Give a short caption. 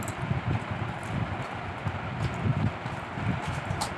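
People eating rice by hand from steel plates: soft, irregular chewing and handling thumps, with small sharp clicks of fingers and food on the metal plates, over a steady background hiss.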